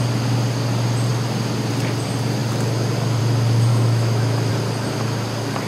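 Insects trilling steadily, with faint short high chirps about once a second, over a steady low hum.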